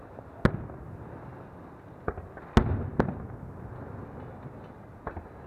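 Aerial firework shells bursting: a sharp boom about half a second in, the two loudest booms in quick succession about two and a half seconds in, and smaller pops between, each boom trailing off in a short echo.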